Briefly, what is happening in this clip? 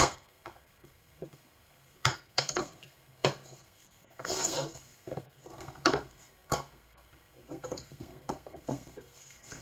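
Scattered light clicks and taps of thin wooden craft-box panels being handled and slotted together.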